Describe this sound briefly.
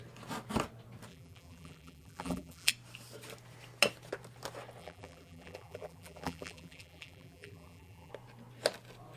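Packing tape on a cardboard box being pierced and torn open with a pen.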